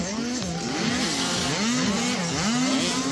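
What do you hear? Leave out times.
Several 65cc two-stroke motocross bikes racing, their engines revving up and down over and over, with the pitches overlapping.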